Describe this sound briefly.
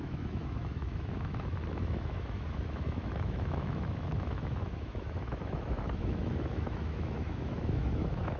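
An 18-inch Universal wall fan running, its airflow blowing straight onto the microphone as loud, rough wind noise.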